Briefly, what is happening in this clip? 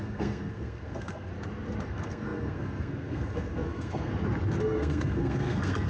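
Running noise of a JR East E233-8000 series electric train heard from the driver's cab, with a steady motor hum.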